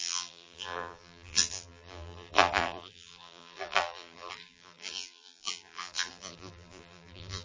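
Chopsticks clicking and scraping against a foil-lined tray as pieces of octopus are picked up: a series of sharp, irregular clicks, with softer chewing in between.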